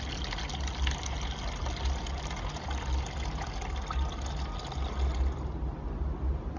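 Water being poured through a funnel into a car engine's coolant expansion tank, filling with a steady splash that stops about five and a half seconds in. A low rumble runs underneath.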